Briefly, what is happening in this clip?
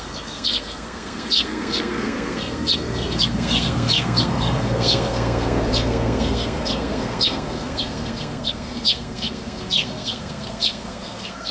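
Small birds chirping in quick, short, high notes throughout.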